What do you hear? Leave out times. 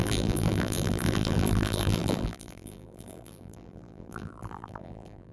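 A paper cupcake liner crinkling and crackling as hands peel it off and crumble a dog cupcake, with many small clicks.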